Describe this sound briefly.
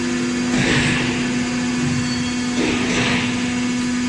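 Hydraulic forging manipulator running: a steady hum from its hydraulic power unit.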